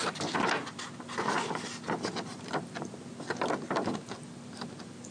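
Camera handling noise: irregular light clicks, knocks and rubbing as the camera is moved and turned by hand, fading out near the end.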